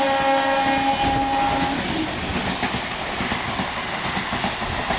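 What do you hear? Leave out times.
Electric local train (EMU) passing at high speed.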